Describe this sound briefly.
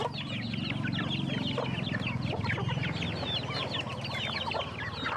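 A flock of chickens feeding together: a dense, continuous chorus of quick high peeps, most likely from the chicks, mixed with hen clucks and occasional longer calls, plus scattered sharp ticks.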